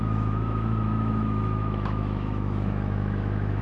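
Honda CBR sport bike's engine running at steady, even revs, heard from the rider's helmet microphone, with a thin high whine over the first half.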